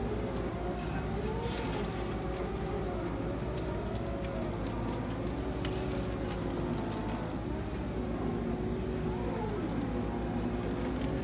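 Arjes Impaktor 250 shredder chewing a load of brush and branches, its engine running steadily with its pitch rising and falling under the load. Scattered sharp cracks and snaps of wood.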